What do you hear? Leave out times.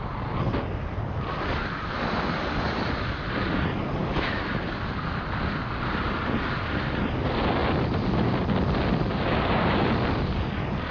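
Wind rushing over the microphone of a paraglider pilot's camera in flight.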